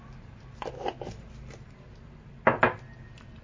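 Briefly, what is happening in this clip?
A plastic measuring spoon knocking and scraping against a glass jar and a glass bowl while oil is scooped out: a few short clicks and knocks.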